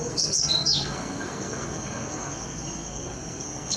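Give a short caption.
A sunbird calling.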